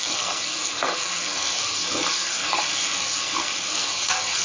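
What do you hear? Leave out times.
Whole green gram, onion and tomato sizzling in hot oil in an aluminium pressure cooker as they are stirred with a steel ladle. The sizzle is steady, broken by several sharp clinks of the ladle against the pot.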